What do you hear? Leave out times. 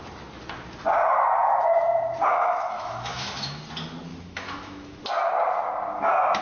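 A dog barking in several loud bursts, with short quieter spells between them.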